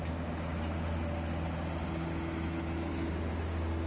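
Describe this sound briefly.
Diesel engine of a street-works vehicle running.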